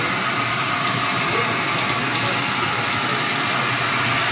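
O gauge model trains running on the layout: a steady whir and rumble of motors and wheels on the track.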